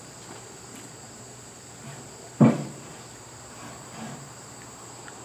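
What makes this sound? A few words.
pallet fork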